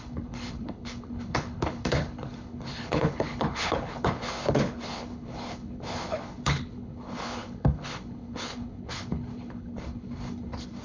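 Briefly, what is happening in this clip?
Plastic clicks, taps and knocks as the laptop's bottom cover is pressed back into place by hand. Hands rub across the case.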